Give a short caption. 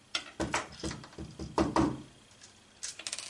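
Small Phillips screwdriver turning tiny screws out of a plastic security-camera housing.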